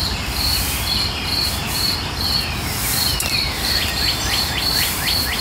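Crickets chirping outdoors: a thin, high, even chirp about three times a second over a steady low hum. Birds chirp in a quick run of short falling notes about four to five seconds in.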